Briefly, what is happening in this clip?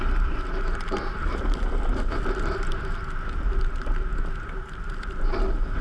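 Snowboard sliding over a snow-covered road while being towed on a rope: a continuous scraping hiss with a low rumble on the microphone and a steady hum underneath.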